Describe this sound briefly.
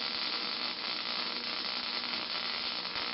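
Wire-feed welder's arc crackling steadily as a bead is run on a steel square-tube frame.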